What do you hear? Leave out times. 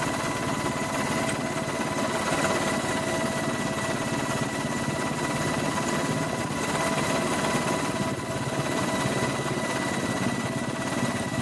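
Helicopter engine and rotor noise, steady and unbroken, with a steady high whine over it.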